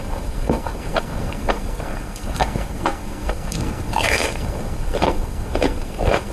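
Close-miked mukbang chewing: a quick run of sharp crunches, about two a second, from whole shell-on prawns being bitten and chewed, with one longer, louder crunch about halfway.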